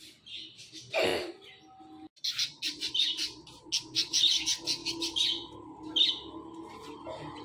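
Small parrots chirping: a few scattered chirps and one loud, short falling call about a second in, then, after a brief break, a fast, dense run of high chirps from a caged flock of budgerigars with a ringneck parakeet, over a steady low hum.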